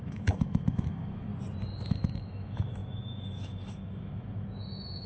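A few light clicks and taps: a quick cluster about half a second to a second in, then two more about two seconds in, over a low steady hum.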